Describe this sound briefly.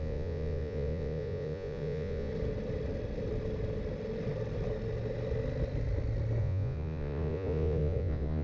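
KTM 890 Adventure R's parallel-twin engine running under way, its pitch shifting a little, over a low wind rumble.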